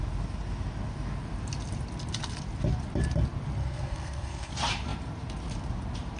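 Instant noodles and broth poured from a stainless steel pot into a ceramic bowl: three loud wet plops in quick succession about two and a half seconds in as the noodles slide out, then a lighter splash about two seconds later.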